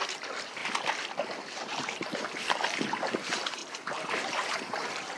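Shallow water sloshing and splashing in small, irregular splashes, quieter near the end.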